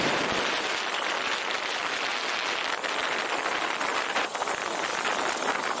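Storch STOL light aircraft's engine and propeller running as it taxis on grass, heard as a loud, steady rushing noise.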